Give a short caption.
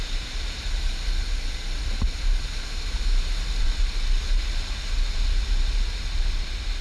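Rushing water of a small waterfall pouring over granite, a steady loud hiss with a low rumble underneath.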